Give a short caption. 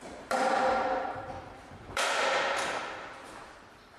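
Steel training longswords clashing blade on blade.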